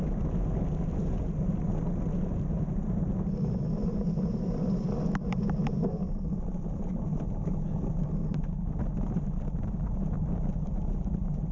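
Loud, steady wind buffeting on a bicycle-mounted action camera's microphone at race speed, mixed with the rumble of tyres rolling over a gravel road. A few sharp clicks come about five seconds in.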